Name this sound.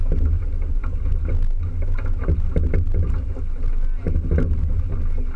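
horn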